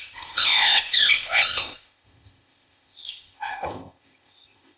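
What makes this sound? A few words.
parakeet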